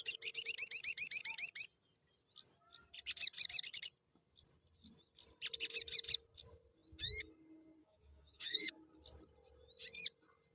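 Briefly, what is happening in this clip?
Male olive-backed sunbird calling.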